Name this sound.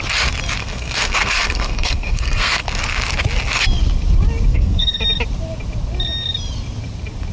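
digging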